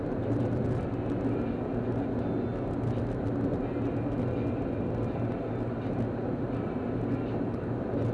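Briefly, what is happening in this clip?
Steady road and engine noise of a car cruising at freeway speed, recorded on a camera microphone.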